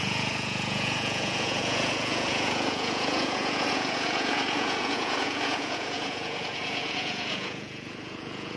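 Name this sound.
engine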